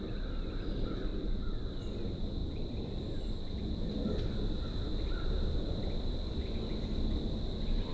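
Crows cawing faintly several times over a steady low rumble, with a thin constant high whine throughout.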